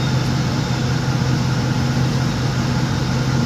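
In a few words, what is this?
car engine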